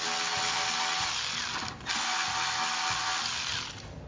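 Cordless electric ratchet running in two runs of about two seconds each, with a short break between, driving in the screws that hold the air cleaner base plate of a Kohler Magnum 20 engine.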